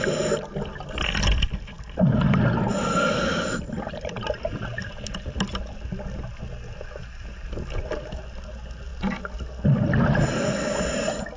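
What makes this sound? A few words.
water bubbles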